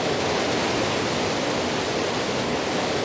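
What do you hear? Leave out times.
River Conwy in spate rushing through a rocky gorge: a steady rush of fast white water.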